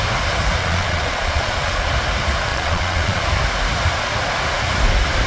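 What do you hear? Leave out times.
Wind buffeting the microphone in low gusts over a steady rushing hiss of open outdoor air.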